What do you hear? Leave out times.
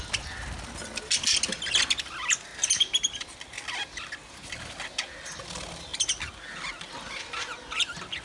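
A flock of budgerigars chirping and chattering, short calls scattered throughout, over a low uneven rumble.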